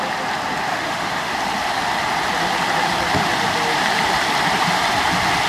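Fountain jets spraying and splashing into the basin: a steady hiss that grows a little louder as the jets rise higher.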